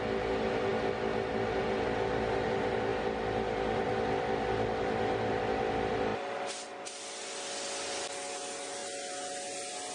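A steady motor drone with a buzzing hum cuts off about six and a half seconds in. Then a gravity-feed paint spray gun loaded with clear coat starts with a short burst of air and keeps up a steady hiss of compressed air as it sprays.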